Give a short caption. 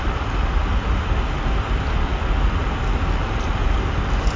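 Broth boiling in a stainless-steel pot: a steady bubbling rumble with scattered small pops.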